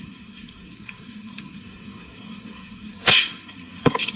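Air rifle fired once: a single loud, sharp crack about three seconds in, followed under a second later by a fainter sharp click, over a steady hiss of rain.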